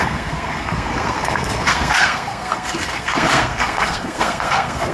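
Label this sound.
metal props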